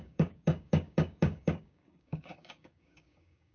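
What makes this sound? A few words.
mallet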